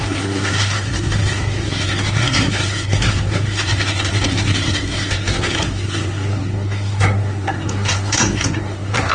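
Paper napkin rubbing and rustling as old thermal paste is wiped off a CPU's metal lid, with a few louder handling sounds near the end, over a steady low hum.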